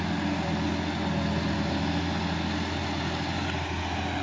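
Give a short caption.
Sonalika DI-50 tractor's diesel engine running steadily as it works through a flooded paddy field.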